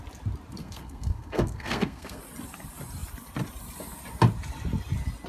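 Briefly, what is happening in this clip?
Low wind rumble on the microphone with a few scattered knocks.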